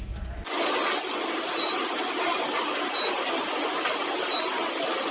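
Steady noise of running machinery on a wave-soldering production line, with a thin high whine over it. It starts abruptly just under half a second in, replacing a low hum.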